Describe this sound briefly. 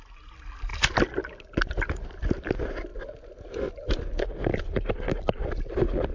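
Seawater splashing and sloshing, with many short, sharp splashes or knocks over a steady low rumble.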